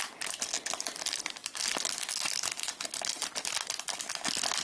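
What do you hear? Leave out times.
Foil wrapper of a Gym Heroes Pokémon booster pack crinkling and tearing as it is worked open by hand, in a long run of irregular crackles.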